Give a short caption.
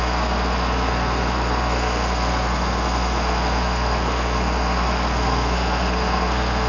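Bucket truck engine running steadily while the boom is worked.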